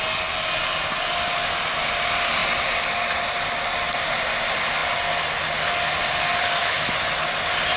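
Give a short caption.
Amphibious all-terrain vehicles running across a snow-covered frozen lake.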